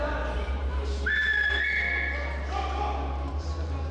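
A spectator's loud whistle, about a second and a half long, that slides up and then jumps to a higher note, over the voices of the crowd in the hall. It is the kind of whistle given to cheer competitors on stage.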